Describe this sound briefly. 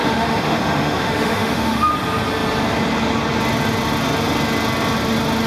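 The Great Elephant of Nantes walking machine running steadily: the drone of its diesel engine and hydraulics, a held machine hum that does not change as the legs swing.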